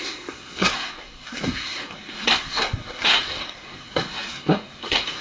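Footsteps climbing stone steps: irregular scuffs and taps of shoes on stone, a little under one a second.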